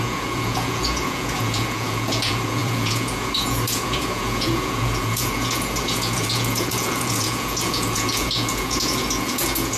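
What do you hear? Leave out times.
Panch phoron seeds and dried red chillies crackling and popping in hot oil in an iron kadai, over a steady hiss.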